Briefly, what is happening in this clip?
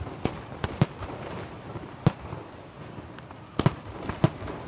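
Fireworks display: aerial shells bursting one after another, sharp bangs over a continuous rumble and crackle.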